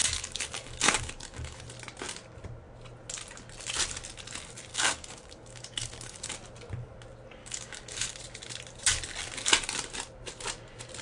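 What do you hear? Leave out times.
Foil trading-card pack wrappers crinkling and tearing open, and a stack of hockey cards being handled and flipped through with many sharp clicks of card on card. The crinkling comes in a few longer stretches between the clicks.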